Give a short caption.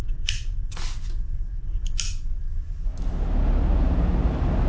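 Low ship's rumble with a few sharp clicks.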